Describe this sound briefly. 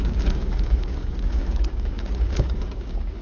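Jeep Wrangler driving on a gravel road, heard from inside the cab: a steady low engine and drivetrain rumble with tyre noise from the gravel that swells and eases, and scattered small knocks and rattles.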